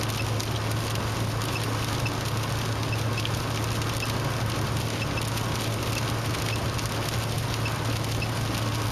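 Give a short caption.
Steady road and engine noise heard from inside a car cabin travelling at speed on an expressway, with a constant low drone.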